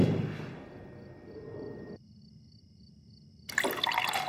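A heavy thud dies away in the first second. After a near-silent pause, tea starts pouring from a brass kettle into a small ceramic cup near the end.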